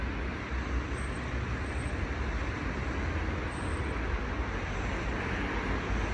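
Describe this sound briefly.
Steady city road traffic: passing cars with a constant low rumble.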